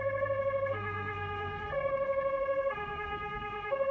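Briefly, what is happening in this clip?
Two-tone emergency-vehicle siren, heard from inside the car's cabin.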